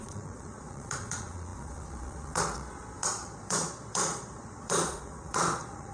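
A smartphone struck down hard on a walnut: two light taps, then six sharp knocks of the phone against the hard shell, each ringing briefly.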